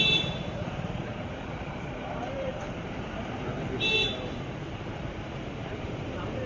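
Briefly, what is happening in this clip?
Street traffic with vehicle horns honking over a steady traffic rumble and murmuring voices.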